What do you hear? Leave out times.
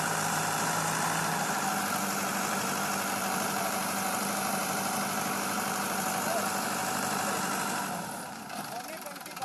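ACE tractor's diesel engine running steadily while hitched to two disc harrows.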